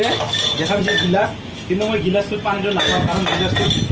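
Metal chain and chained steel drinking tumbler clinking and rattling against the stainless-steel grille and taps of a public drinking-water dispenser as the chain is handled, in many short sharp clinks.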